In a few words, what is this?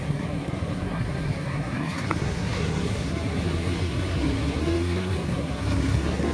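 truck engine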